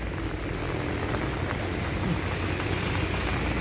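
Steady hiss of heavy rain with a continuous low rumble underneath.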